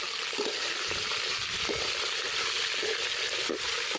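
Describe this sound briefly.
Sliced ivy gourd sizzling in a hot aluminium pan, frying steadily from the moment it hits the pan.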